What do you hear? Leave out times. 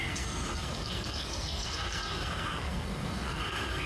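Wood thrush singing in woodland.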